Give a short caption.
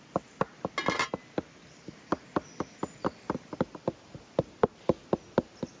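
Cleaver chopping minced chicken on a wooden cutting board.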